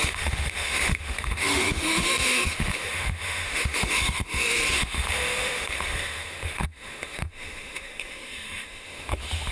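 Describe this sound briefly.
Motocross bike engine revving up and falling back again and again, heard muffled and distorted through a loosely attached helmet camera, with constant knocking and rattling and heavy wind rumble over it.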